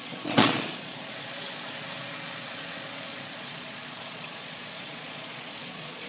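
Steady rushing background noise, with one loud, short bump about half a second in.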